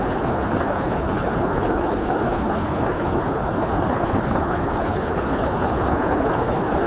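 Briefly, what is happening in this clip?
Steady, unbroken rushing of the fast-flowing Bow River near Bow Falls.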